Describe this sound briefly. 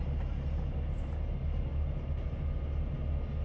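Go-Ahead Ireland single-deck city bus under way, heard from inside the passenger saloon: a steady, loud low rumble of engine and road noise, with a faint steady whine above it.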